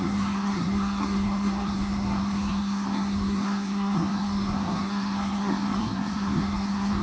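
Corded electric dog-grooming clipper fitted with a #4 blade, running with a steady, even-pitched buzz as it is pushed through a matted coat to strip out the mats.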